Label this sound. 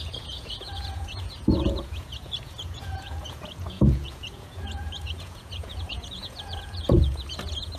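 duckling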